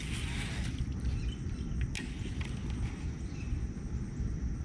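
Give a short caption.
Outdoor dawn ambience over water.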